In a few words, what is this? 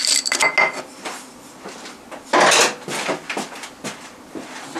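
chopsticks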